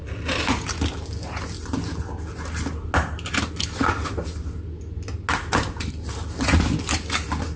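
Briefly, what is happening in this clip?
Utility knife slitting packing tape on a cardboard box.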